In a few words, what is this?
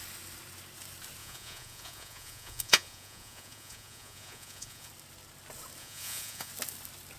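grilling fish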